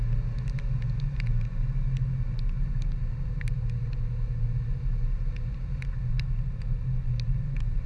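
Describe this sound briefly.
Dodge Power Wagon pickup driving up a snowy, slushy trail, heard through a hood-mounted camera: a steady, loud low engine and tyre rumble with many scattered short clicks and ticks.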